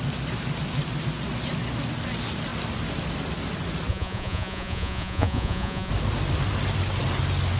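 Heavy rain pouring down onto a flooded street, a steady dense hiss of drops hitting standing water. A low rumble runs underneath and grows louder over the last few seconds.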